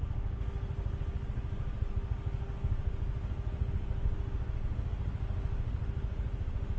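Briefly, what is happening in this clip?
Motorcycle engine idling while stopped at a traffic light, a steady low rumble mixed with the sound of surrounding traffic.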